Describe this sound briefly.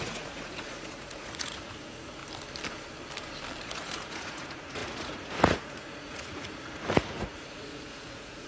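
Plastic carrier bag rustling and crinkling as it is handled and pulled open.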